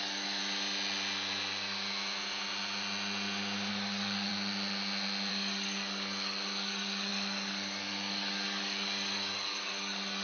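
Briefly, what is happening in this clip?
Corded electric car polisher with a foam pad running steadily while buffing compound into a freshly painted car wing: a motor hum with a high whine, its low hum swelling and fading a little.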